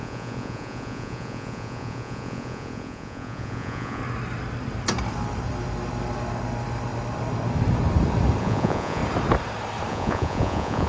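Two 2023 Carrier Sentry heat pump outdoor units starting up in cool mode. A steady electrical hum gives way to louder running about three and a half seconds in, with a sharp click just after. Wind rumbles and buffets the microphone in the last few seconds.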